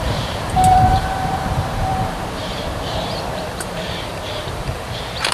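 Wind buffeting the microphone, with birds chirping. About half a second in comes a short steady horn-like tone that lasts under two seconds.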